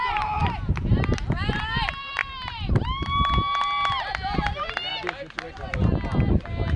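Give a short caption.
Several women's voices shouting and yelling over one another, many calls high and drawn out, with no clear words.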